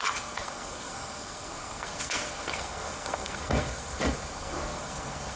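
A few faint knocks and clicks of a multimeter and its test leads being handled and set down on a workbench. The loudest knock comes about three and a half seconds in.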